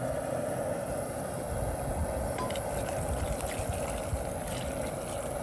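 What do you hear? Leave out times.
Pork broth poured from an aluminium saucepan splashing into a rice-cooker pot of rice, over a steady background hum and a low irregular rumble.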